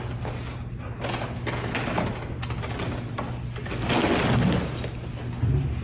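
Dog rustling and pulling at crinkly Christmas wrapping paper and tissue paper, with scattered crackles and a louder rustle about four seconds in. A short low-pitched sound comes with that loudest rustle.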